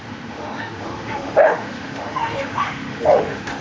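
A dog barking twice, once about one and a half seconds in and again a little before the end, over faint background talk.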